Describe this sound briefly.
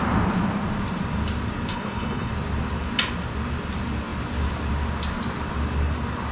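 A few light clicks and taps of small parts and hand tools as handlebar components are fitted on an e-bike.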